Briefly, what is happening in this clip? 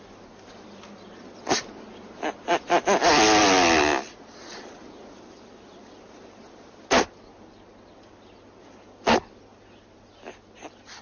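Great bustard calls.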